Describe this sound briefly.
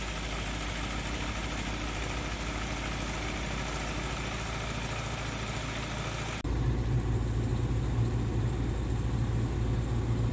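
Rotax 912 Xtra aircraft engine, a flat-four, being started after its upgrade.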